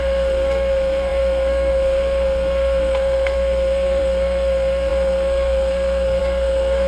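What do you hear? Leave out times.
Two Navac vacuum pumps run one after the other.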